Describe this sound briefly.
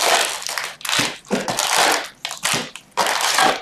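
Foil wrappers of Bowman Draft Jumbo baseball card packs crinkling and tearing as packs are opened and handled.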